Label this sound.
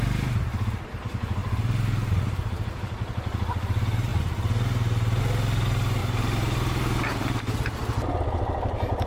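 motorcycle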